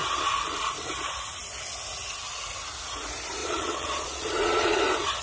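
Water jet from a hose spray nozzle hissing steadily as it washes mud off plastic toy cars.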